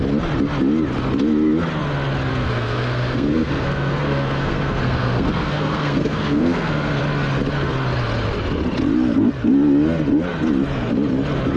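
Enduro motorcycle engine under a rider working the throttle, heard from on the bike. It holds a steady note for stretches, broken by repeated short revs that rise and fall in pitch. The revs come thicker and louder near the end.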